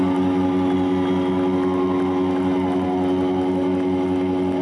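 Live rock band at loud volume through an arena PA: distorted electric guitars and bass hold one sustained chord with the drums underneath, and a few bending notes slide above it.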